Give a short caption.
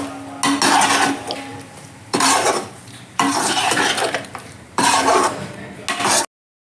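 Thick tomato masala sizzling in a kadai.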